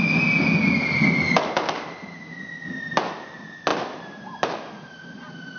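Festival fireworks going off: a long whistle falling slowly in pitch over a rushing hiss, with sharp firecracker bangs, a quick group of three about one and a half seconds in and then single bangs roughly every second.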